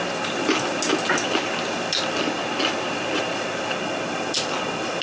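Close-miked chewing of a mouthful of food: soft wet mouth smacks and clicks at irregular moments, over a faint steady hiss.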